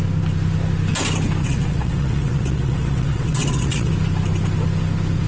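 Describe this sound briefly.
Farm tractor engine running with a steady low drone, heard from the wagon it pulls.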